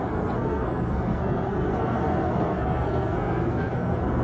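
MRT metro train running at speed, heard from inside the carriage: a steady rumble of wheels on rail and running gear, even in level, with no distinct clicks or changes.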